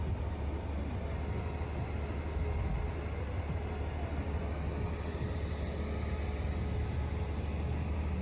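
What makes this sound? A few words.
motorcycle engine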